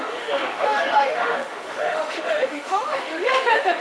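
Indistinct background chatter of several people talking at once, with no clear words.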